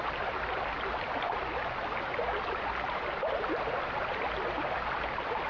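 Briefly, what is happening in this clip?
Mountain stream flowing: a steady rush of running water with small gurgles.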